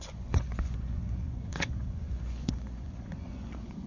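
Handling noise from a green plastic shopping basket being carried and moved: a few sharp knocks and clicks, the loudest about half a second in, over a low steady rumble.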